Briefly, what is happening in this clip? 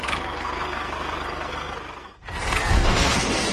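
Tractor engine running, heard in short spliced stretches that break off abruptly.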